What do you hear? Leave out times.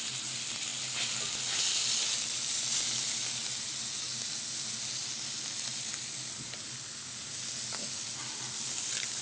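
Steak pieces searing in hot stainless steel frying pans, a steady loud sizzle: the meat is being cooked hard to burn its sugars onto the pan bottom.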